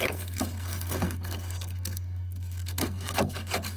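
Screwdriver tip poking and scraping at the rust-rotted steel of a Chrysler Valiant VG's A-pillar and sill, giving a series of short, sharp scrapes and crunches as the rotten metal gives way.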